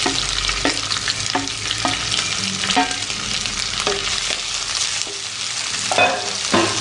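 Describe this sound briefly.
Sliced shallots sizzling in hot oil in a nonstick kadai on a lowered flame, with many small crackles and clicks.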